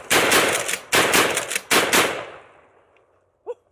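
Standard Manufacturing DP-12 double-barrel pump-action 12-gauge shotgun fired rapidly. The shots come in quick groups about three-quarters of a second apart, pumped between pairs of trigger pulls, and the echo rings out and fades over the last second or so.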